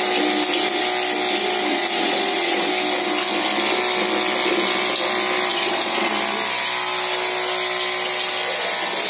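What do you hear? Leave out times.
Small 12 V DC water booster pump running with a steady hum, and water pouring from the tap and splashing into a tub.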